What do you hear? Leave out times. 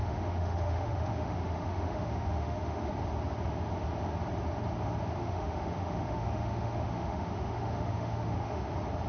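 Steady flight-deck noise of a Boeing 747-400 during takeoff: its four turbofan engines and the rushing air heard inside the cockpit as an even roar over a deep low rumble.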